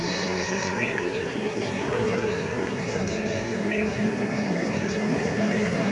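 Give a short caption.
Small birds chirping now and then over a louder low, steady humming drone.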